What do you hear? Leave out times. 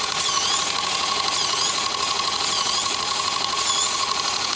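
Small model steam engine and its steam-driven water pump running, a rapid, even mechanical clatter with steam hiss.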